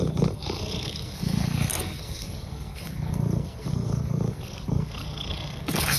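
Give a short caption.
Domestic cat purring close to the microphone, the purr swelling and fading with its breathing.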